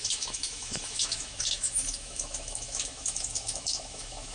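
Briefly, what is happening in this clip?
Potato-and-dough rolls deep-frying in hot oil in a kadhai, sizzling with frequent sharp crackles.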